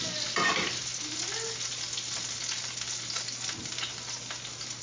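Butter and oil sizzling steadily in a cast iron skillet still hot from a 450°F oven, with a brief clatter about half a second in.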